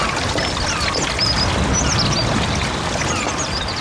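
Outdoor ambience of small birds chirping and twittering over a steady background hiss, with a few faint clicks.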